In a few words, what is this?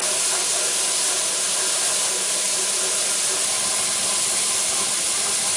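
electric locomotive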